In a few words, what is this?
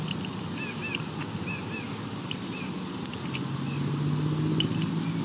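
vehicle engine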